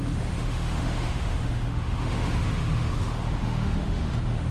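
A 200 hp outboard motor running steadily as the boat moves through the water, with wind and water noise rushing over it.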